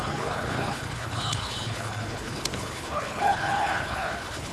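Chickens calling, with a rooster crowing near the end, over a low steady hum.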